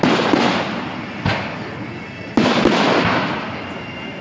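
Aerial fireworks shells bursting overhead: about seven sharp bangs at uneven intervals, each followed by a fading crackling hiss.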